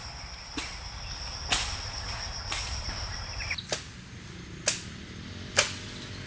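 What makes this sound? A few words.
insect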